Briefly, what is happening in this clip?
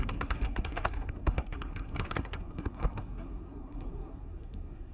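Typing on a computer keyboard.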